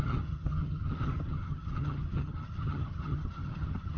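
Footsteps walking through a thick layer of dry fallen leaves, with constant wind and movement rumble on a body-worn microphone.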